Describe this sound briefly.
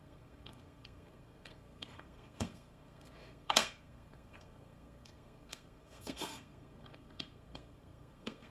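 Scattered small clicks and taps of precision hand tools working on a mobile phone being taken apart.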